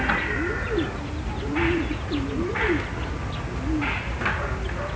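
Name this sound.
pigeon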